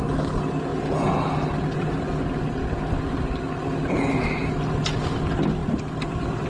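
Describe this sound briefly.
Small Mercury outboard motor running steadily at trolling speed, an even hum throughout, with a few short knocks on the boat.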